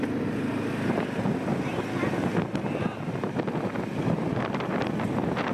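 Quad (ATV) running while it rides over a rough dirt road, with frequent clattering knocks and wind buffeting the microphone.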